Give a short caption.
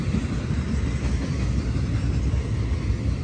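Double-stack intermodal freight train's well cars rolling past: a steady deep rumble of steel wheels on rail, with a few brief sharp ticks from the wheels and cars.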